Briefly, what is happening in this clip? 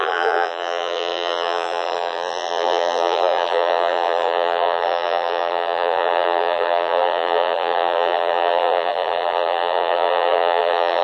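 Midland weather radio's speaker giving out a steady static hiss, tuned to a weather-band frequency with no readable station coming through.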